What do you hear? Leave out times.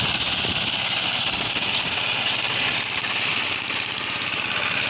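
Small engine of a self-propelled reaper-binder running steadily as it cuts wheat and ties it into sheaves.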